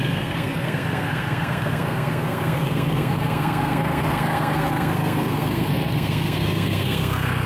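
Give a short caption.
Motor vehicle engines running and passing.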